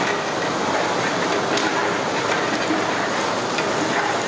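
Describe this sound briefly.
Long iron ladle stirring water in a large aluminium cooking pot, splashing and clinking against the metal over a steady hiss.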